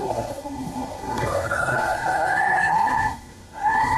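A small child's long wordless vocal glide: the voice slides down, then climbs and holds a high note for a couple of seconds, followed by a shorter falling call near the end.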